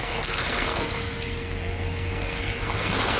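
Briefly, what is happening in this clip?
Radio-controlled model boat's 775 12-volt electric motor running with a steady thin hum as the boat cruises.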